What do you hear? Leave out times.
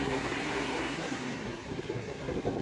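Sea waves surging up and draining back over a steep cobble beach, the rounded stones rolling and rattling against each other in the wash.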